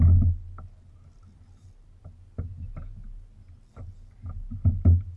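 Irregular knocks and thumps on a plastic fishing kayak and its gear while an angler fights a fish on a bent rod, loudest in a cluster of thumps at the start and again near the end.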